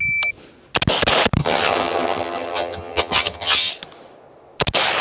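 A shot timer beeps once, under half a second in. About half a second later an Anderson-built AR-15 rifle starts firing, a string of sharp shots in uneven clusters over the next several seconds.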